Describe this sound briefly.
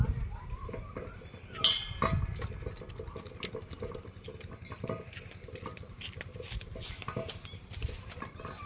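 Crabs being cleaned by hand: shells and legs cracked and snapped off, giving scattered sharp clicks and snaps at an uneven pace.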